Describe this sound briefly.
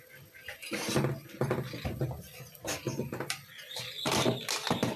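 Irregular knocks, thunks and short scrapes of a TV's main circuit board being shifted and handled on a wooden workbench.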